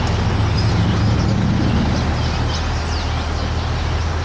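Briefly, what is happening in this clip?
A car driving in city traffic, with a steady low engine and road rumble.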